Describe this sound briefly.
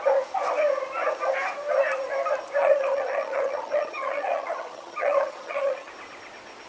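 Several rabbit hounds baying together while running a rabbit's scent trail through brush.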